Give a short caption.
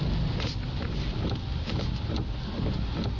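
Rain on a car's windshield and roof, mixed with tyre hiss and road rumble on a wet street, heard from inside the moving car.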